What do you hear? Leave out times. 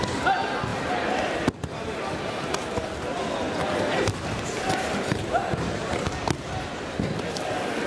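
Repeated thuds of bodies being thrown onto padded judo mats during a ju-jitsu multiple-attacker defence, over continuous voices echoing in a large hall.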